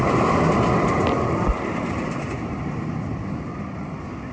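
Steel roller coaster train rumbling along its track, growing fainter as it runs away through the far elements, with one low thump about two seconds in.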